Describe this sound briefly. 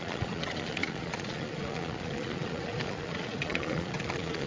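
LEGO Great Ball Contraption modules running: many small plastic balls clicking and rattling through the track over a steady mechanical whir.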